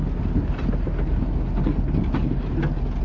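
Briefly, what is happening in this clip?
Massey Ferguson 711 potato harvester running in the field: a steady low drone with constant irregular clattering and knocking as potatoes, stones and soil tumble over its rotating picking table and elevator.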